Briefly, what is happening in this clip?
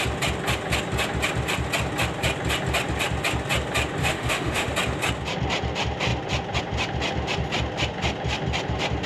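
A tractor engine running steadily while its rear wheel drives a flat belt to a chaff cutter, whose flywheel blades chop green fodder in an even, repeating beat.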